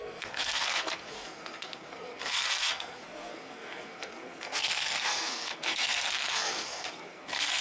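Cordless screwdriver set to 10 N·m driving the oil pump's mounting bolts in several short bursts, its torque clutch ratcheting with a rapid clicking as each bolt reaches the set torque.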